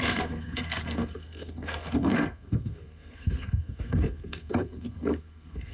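A metal chain strap being handled and clipped onto a small handbag: irregular clinks and rustles with a couple of soft knocks on the table.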